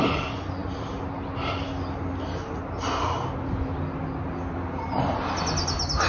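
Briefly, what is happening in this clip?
A man breathing hard from exertion during a bodyweight exercise set.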